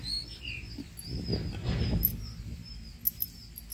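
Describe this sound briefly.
Electric mixer grinder grinding sugar into powder.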